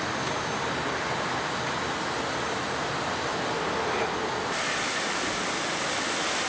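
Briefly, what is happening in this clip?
Fire hose nozzle spraying foam: a steady rushing hiss.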